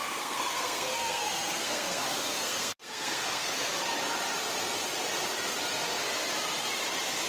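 Water pouring steadily out of the outlets of four water-slide tubes into a pool, an even rushing splash. It cuts out for an instant about two and a half seconds in.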